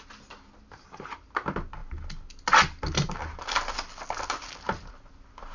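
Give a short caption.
Plastic shrink wrap being torn and crinkled by hand in irregular bursts, opening a sealed trading-card box.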